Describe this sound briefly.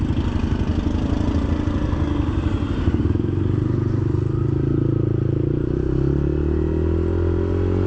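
Yamaha MT-15 single-cylinder motorcycle engine, fitted with an aftermarket exhaust and dB killer, running steadily while riding.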